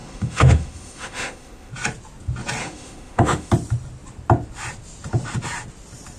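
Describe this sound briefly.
Kitchen knife chopping on a wooden cutting board: irregular taps of the blade on the wood.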